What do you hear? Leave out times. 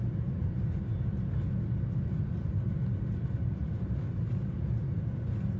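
Cabin noise of a Boeing jet airliner moving on the ground: a loud, steady low rumble of its jet engines and rolling wheels, heard through the fuselage by the window.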